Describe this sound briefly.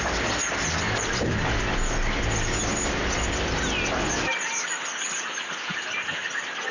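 Scissors snipping through folded paper.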